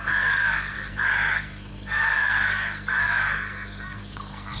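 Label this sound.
crow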